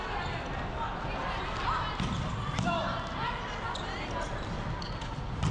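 Volleyball rally in a large hall: players' voices calling over the general noise of play, with a few sharp smacks of the ball being passed and hit.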